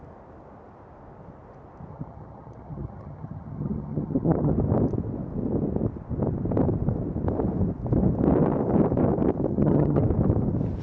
ул. Крымский Вал, строение, Москва, Россия - Moscow river
On the Bank of the Moscow river. It's snowing and the wind is blowing. Winter. Evening.
Центральный федеральный округ, Россия, 4 February